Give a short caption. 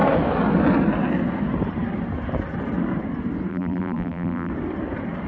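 Military fighter jets flying low overhead, one after another.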